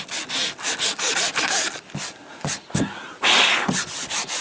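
180-grit sandpaper rubbed by hand over an inflatable boat's fabric tube, scuffing the surface so the glue will bond: quick scratchy back-and-forth strokes, a short lull about two seconds in, then a longer rub and more strokes.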